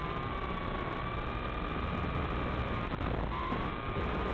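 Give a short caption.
Micro FPV quadcopter's brushless motors and propellers whining, the pitch dipping and rising again several times with the throttle, over a loud steady hiss.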